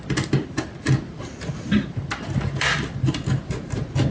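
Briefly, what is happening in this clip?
Scattered small ticks and clicks of a precision screwdriver bit turning a screw into a laptop's plastic base cover. A few sharper plastic clicks stand out.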